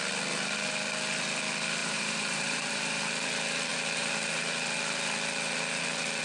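3D-printed three-cylinder radial compressed-air engine running fast and steadily, with a hiss of exhausting air. Near the end the sound stops abruptly and fades away.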